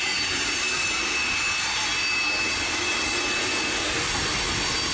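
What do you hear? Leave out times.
Freight cars rolling past, steel wheels on rail giving a steady rumble, with several high squealing tones from the wheels held throughout.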